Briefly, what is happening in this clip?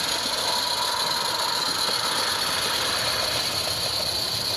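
Garden-scale live-steam model locomotives running trains on the track, heard as a steady hiss with high, thin tones that drift in pitch.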